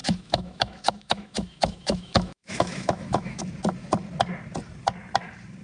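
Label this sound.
knocking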